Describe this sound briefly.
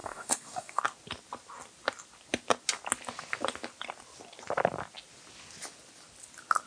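Close-miked eating: bites and chewing of an Oreo whipped-cream crepe.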